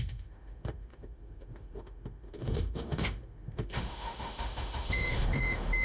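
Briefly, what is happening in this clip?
Knocks, clicks and key jangling as someone gets into a Mercedes Sprinter van.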